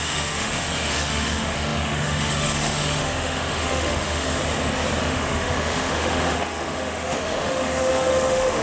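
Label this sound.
train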